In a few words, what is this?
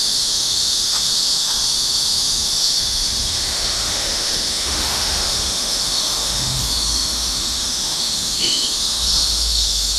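insects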